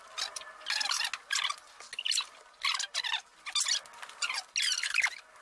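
Sped-up eating sounds: quick irregular crackles of taco shells and paper wrappers mixed with squeaky, chipmunk-like high voices, all thin with no low end.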